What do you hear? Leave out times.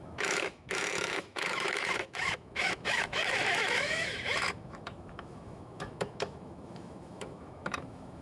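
Cordless impact wrench running in several short bursts, spinning up and down, as it takes the nuts off a mower's wheel hub.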